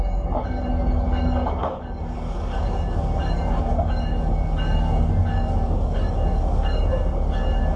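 Steel wheels of a freight car rolling slowly on the rail, heard from right beside the wheel: a steady low rumble with sustained squealing tones and occasional clicks.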